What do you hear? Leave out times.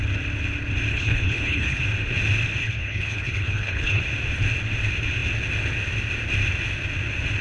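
Honda CBR125 single-cylinder motorcycle riding along a road.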